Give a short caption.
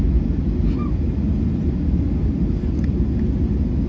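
Steady low rumble inside the cabin of a Boeing 737-800, from its CFM56 engines and the airframe, heard at a window seat over the wing.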